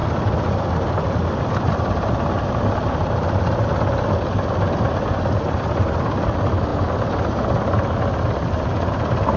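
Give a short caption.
Stone crusher running steadily with a heavy mechanical rumble as rock is crushed.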